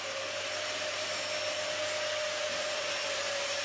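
Electric disinfectant fogging sprayer running: a steady, loud hiss of mist blowing out, with a steady motor whine beneath it.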